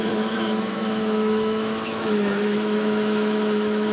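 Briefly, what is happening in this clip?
Rayco stump grinder's engine running at high speed while the cutter wheel grinds into a stump. The pitch sags briefly several times as the wheel bites into the wood and loads the engine.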